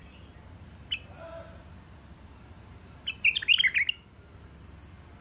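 White-eared bulbul calling: a single sharp note about a second in, then a short, fast phrase of several high notes about two seconds later, the loudest sound.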